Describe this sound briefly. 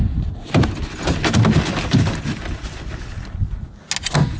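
Knocks and clatter of a landing net and gear against a canoe while a just-landed pike is handled.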